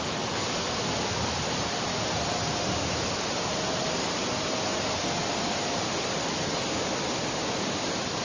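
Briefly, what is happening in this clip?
Steady rushing of water, like a waterfall or fast stream, an even unbroken hiss.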